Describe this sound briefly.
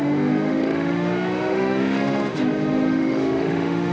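BMW M3's 4.0-litre V8 heard from inside the cabin, running steadily.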